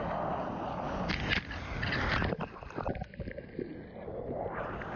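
Seawater rushing and sloshing against a camera held at the surface of the surf, with sharper splashes about a second and a half and two and a half seconds in, easing off briefly then building again near the end.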